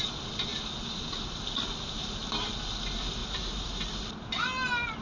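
Light clinks of cooking utensils at a stove over a steady high-pitched drone. About four seconds in comes a short high call that bends down in pitch.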